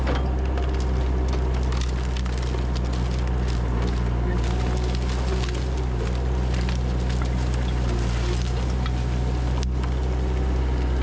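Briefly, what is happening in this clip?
Kubota KH-040 mini excavator's diesel engine running steadily while the bucket and thumb grab and crush dry brush.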